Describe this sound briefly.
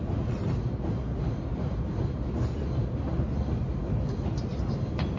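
Steady low rumbling background noise of a large gym hall.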